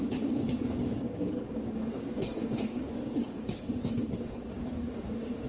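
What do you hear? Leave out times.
Passenger coaches of a train passing close by on the next track, wheels clattering steadily over rail joints.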